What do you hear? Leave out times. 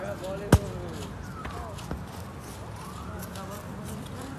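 A siren wailing, its pitch slowly rising and falling over and over, under scattered voices.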